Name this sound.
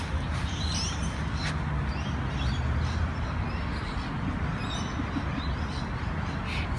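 birds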